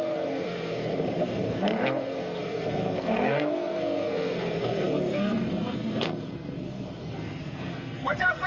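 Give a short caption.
Ford Mustang revved repeatedly, its engine note sweeping up and falling back.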